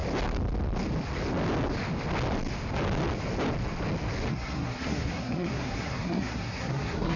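Loud, steady wind rush buffeting the onboard camera's microphone as the rocket's fiberglass sustainer falls under a small drogue parachute, descending at around 98 feet per second.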